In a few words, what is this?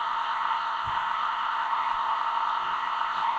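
model locomotive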